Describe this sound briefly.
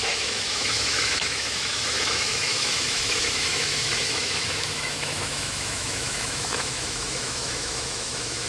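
Garden hose jetting water into a plastic kiddie pool.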